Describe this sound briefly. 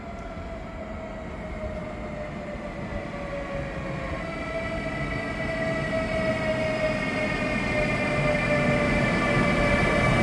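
Train approaching, several whining tones slowly falling in pitch as it grows louder.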